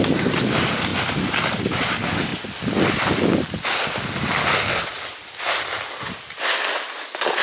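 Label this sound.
footsteps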